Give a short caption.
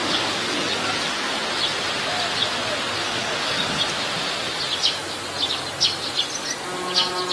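Outdoor ambience with a steady background hiss and many small birds chirping in short high notes.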